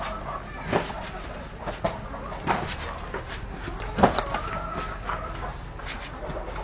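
Irregular sharp knocks and snaps as green banana hands are handled and set down on the ground, about one or two a second, the loudest about three and a half seconds in. Faint animal calls, like a chicken clucking, sound in the background.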